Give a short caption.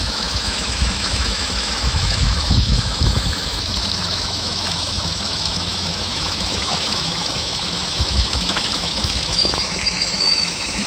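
Water spilling over a small stone weir into a pool: a steady rushing and gushing, with bouts of low rumbling at times.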